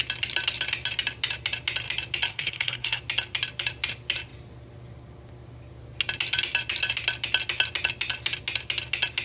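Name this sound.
cockatiel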